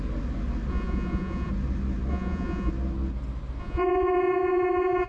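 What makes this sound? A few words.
boat horn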